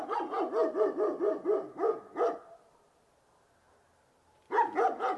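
Big dog barking in quick runs of about five barks a second: a run of about a dozen barks, a pause of about two seconds, then another quick run of about six barks near the end.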